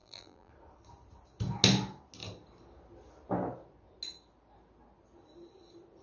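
Small kitchen knife cutting a garlic clove on a ceramic plate: a few separate knocks and clicks of the blade against the plate, the loudest about one and a half seconds in.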